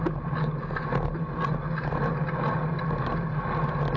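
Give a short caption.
Fat bike riding over snow: a loud, steady rolling drone from the wide tyre, with frequent clicks and rattles throughout.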